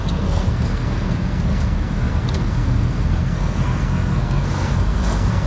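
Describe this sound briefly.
Steady low engine rumble of road traffic, continuous and loud, with a hiss over it.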